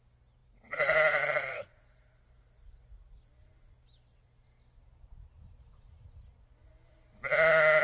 sheep sound
Sound of the sheep.